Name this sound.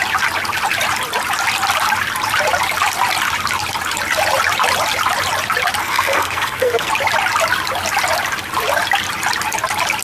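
creek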